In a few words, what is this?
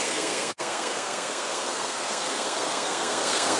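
ocean waves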